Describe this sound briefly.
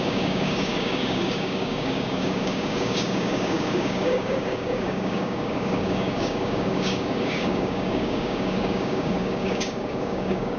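Nova Bus LFS city bus heard from inside the cabin.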